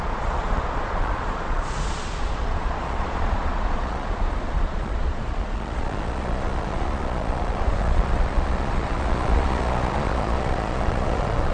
unna, under highway bridge
in dense, slow traffic under a highway bridge. the resonce of the traffic driving fast on the upper track
soundmap nrw - social ambiences and topographic field recordings
1 October, ~17:00